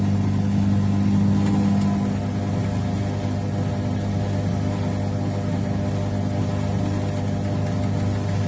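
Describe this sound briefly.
A 1994 Bompani BO27027 washer-dryer running, a steady low mechanical hum, at the stage of its first intermediate spin.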